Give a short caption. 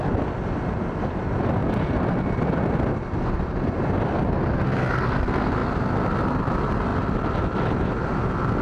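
Loud, steady wind rush on the microphone mixed with a motorcycle running while riding at speed.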